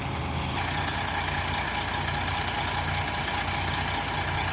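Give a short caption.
Fire trucks' diesel engines running steadily at the scene.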